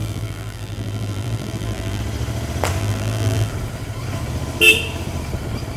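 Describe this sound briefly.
Royal Enfield Interceptor 650's parallel-twin engine running steadily as the motorcycle is ridden.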